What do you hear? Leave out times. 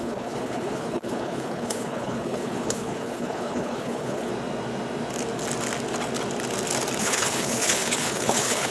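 Steady hum of a fan or air conditioner.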